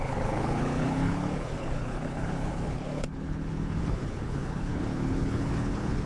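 Kawasaki Ninja 650's parallel-twin engine pulling under acceleration, its note climbing, holding, then climbing again a few seconds later. A single sharp click about three seconds in.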